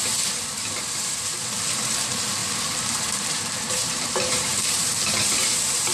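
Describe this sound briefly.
Rice frying with a steady sizzle in a stainless steel wok, stirred and tossed with a wooden spatula that scrapes across the pan again and again.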